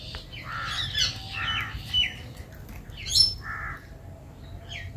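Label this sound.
parrot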